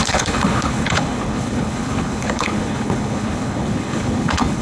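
Typing on a computer keyboard: a quick run of key clicks for about two seconds, then a few single keystrokes with pauses between them.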